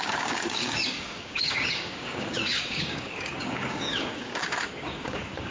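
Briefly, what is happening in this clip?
Outdoor forest ambience with scattered short bird chirps and calls throughout, broken by a few sharp clicks.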